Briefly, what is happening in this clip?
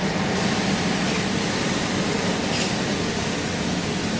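Steady mechanical din of many industrial sewing machines running together on a garment-factory floor.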